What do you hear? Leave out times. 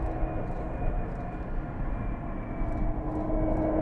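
Boeing 767's jet engines at taxi power: a steady whine with several slightly wavering tones over a low rumble.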